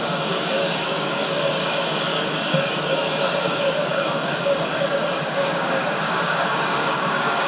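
Stadium crowd noise from a televised football match, playing through a TV's speaker in a small room: a steady, even din with no deep bass.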